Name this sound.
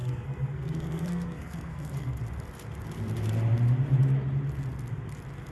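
car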